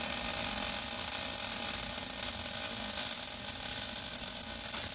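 Welding arc crackling steadily as a catalytic converter is welded into a car's exhaust pipe.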